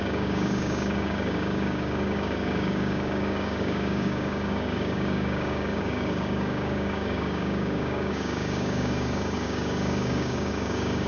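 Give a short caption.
Air compressor running with a steady hum while an airbrush sprays paint.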